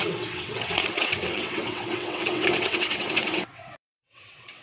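Spice powder shaken out of a cardboard box into a steel bowl: a dense rustle with many quick taps over a steady hum. It cuts off abruptly about three and a half seconds in, and a much fainter steady hiss follows after a brief gap.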